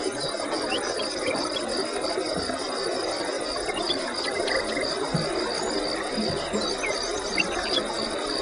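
A chorus of insects chirping: a steady, rapid, high-pitched pulsing.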